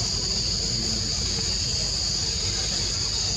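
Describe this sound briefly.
Insects in a continuous, steady high-pitched chorus, with a low rumble underneath.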